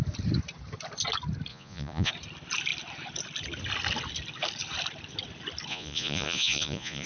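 Sea water lapping and splashing against the side of a small outrigger boat, with scattered small knocks.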